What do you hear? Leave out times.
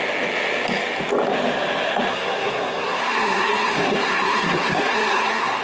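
Heat gun blowing steadily while a knife blade and chisel are worked into an old glue joint on a wooden desk foot to pry a misaligned repair loose.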